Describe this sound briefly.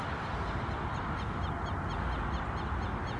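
Boeing 737-800's CFM56-7B jet engines rumbling as the airliner touches down and rolls out along the runway.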